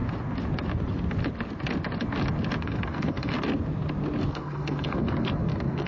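Close handling noise: a dense patter of irregular clicks and taps over light wind noise.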